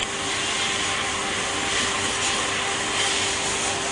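Steady factory machinery noise: an even hiss with a constant mid-pitched hum running under it.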